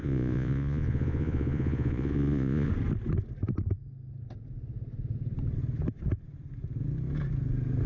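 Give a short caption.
Off-road enduro dirt bike engine revving up and down as it is ridden over rough dirt and rocky trails. The sound changes abruptly a few times.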